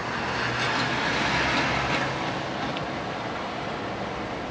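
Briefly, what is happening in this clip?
Street traffic on rain-wet roads.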